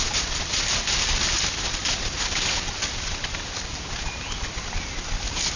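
Dry leaf litter rustling and crackling in short irregular bursts as monkeys move about on the forest floor, with a faint short chirp about four seconds in.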